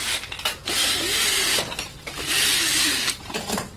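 Fabric vertical blinds being drawn open: the cord running through the headrail mechanism as the slats slide and clack along the track, in two long pulls with a short break between them.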